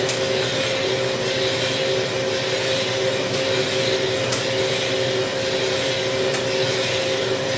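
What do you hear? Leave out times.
Drum coffee roaster running: a steady hum from its drum motor and fan, with two even tones over a rushing noise. A few scattered sharp clicks sound through it.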